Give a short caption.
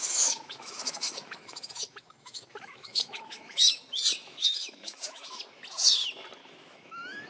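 Baby long-tailed macaque screaming in distress as it is held down by its mother.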